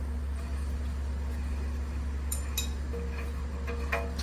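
Hand tap being turned with a T-handle wrench to cut threads in a steel bracket held in a bench vise. A few light metallic clicks and ticks come in the second half, over a steady low hum.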